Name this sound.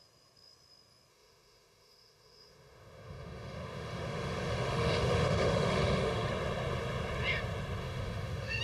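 ocean surf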